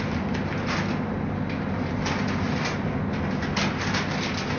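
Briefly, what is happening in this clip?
Newspaper rustling and crackling as a large sheet is handled, opened and folded, in irregular short crackles, over a steady low hum.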